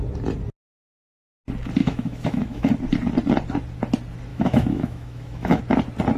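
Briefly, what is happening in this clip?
French bulldog biting and gnawing at the neck and cap of an empty plastic PET water bottle: a run of irregular plastic clicks and crackles.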